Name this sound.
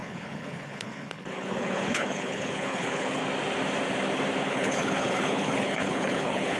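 diesel engine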